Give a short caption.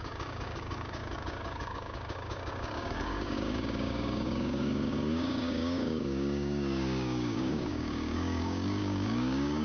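Dirt bike engine revving up and down as it is ridden over a rocky trail and up a hill, its pitch rising and falling many times.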